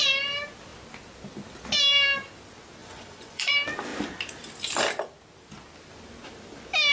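Domestic cat meowing four times, short calls one to three seconds apart. A brief noisy burst comes between the third and fourth meow.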